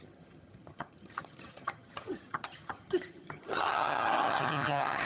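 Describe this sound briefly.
Table tennis rally: the celluloid ball clicking quickly off bats and table.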